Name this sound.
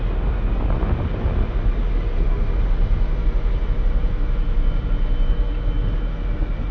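armored car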